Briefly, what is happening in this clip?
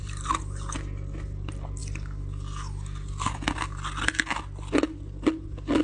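Freezer frost being bitten and chewed close to the microphone.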